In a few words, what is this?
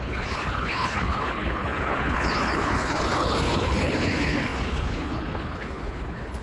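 crow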